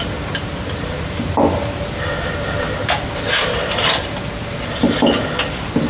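Glass Erlenmeyer flask being swirled under a burette and moved on the stand's metal base while titrant is added: a handful of faint, scattered clinks and knocks of glass against glass and metal.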